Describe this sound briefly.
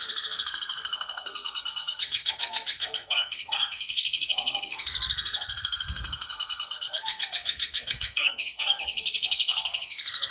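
Long-tailed shrike (cendet) singing imitated tree-sparrow chatter.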